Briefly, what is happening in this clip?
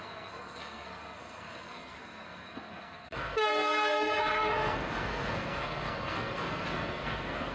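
Passenger coaches of a train rushing past on the track with a steady noise.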